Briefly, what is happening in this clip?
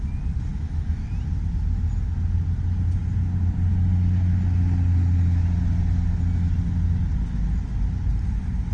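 Street traffic going by.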